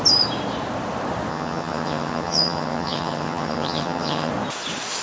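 Small birds chirping: a few short, sharply falling chirps, two of them clear, over steady outdoor background noise.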